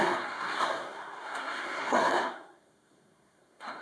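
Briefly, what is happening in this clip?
Electric drive motor and gears of a small RC truck chassis whirring as the robot drives, stops and reverses.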